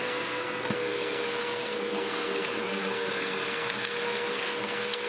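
Insignia bagless upright vacuum cleaner running with a steady whine. About a second in, a louder hiss with scattered ticks joins as it picks up sand from the mat.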